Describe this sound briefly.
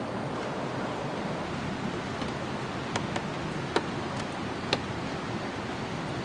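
Steady rush of a forest stream running over rocks.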